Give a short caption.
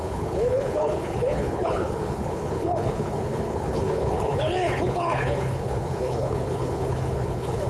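Distant shouts and calls of footballers on an outdoor pitch.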